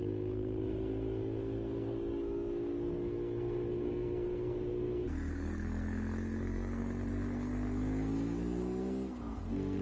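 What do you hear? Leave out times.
The 454 cc Arctic Cat Bearcat single-cylinder four-stroke engine of a mini monster truck, breathing through a shortened car muffler, running under load as the truck drives off and speeds up. Its pitch climbs, breaks off and climbs again several times.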